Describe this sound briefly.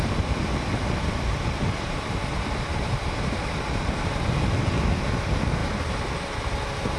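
Motorcycle engine accelerating.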